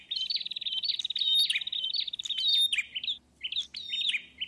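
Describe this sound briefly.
Agitated calls of prenjak, small Asian warblers, from a bird-trapping lure recording.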